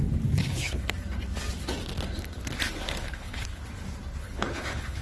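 Low steady hum with a few faint knocks and shuffles scattered through it, like footsteps and small handling noises.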